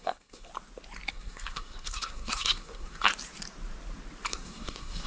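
Border collie eating chunks of dog food from a plate: faint, irregular crunching and chewing clicks.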